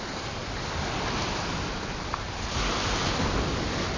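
Sea waves washing onto a sandy beach, with wind rumbling on the microphone; the hiss of the surf swells a little under three seconds in.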